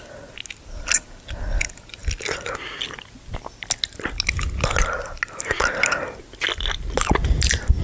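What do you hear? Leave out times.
Close-miked ASMR mouth sounds: an irregular run of wet mouth clicks and smacks.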